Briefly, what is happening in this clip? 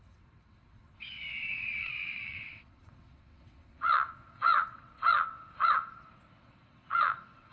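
Bird calls.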